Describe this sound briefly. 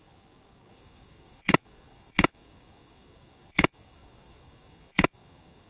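Five sharp computer mouse clicks, unevenly spaced, against near silence.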